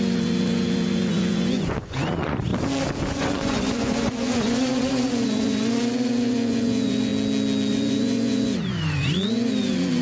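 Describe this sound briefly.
Quadcopter's electric motors and propellers humming steadily, heard close up from the onboard camera.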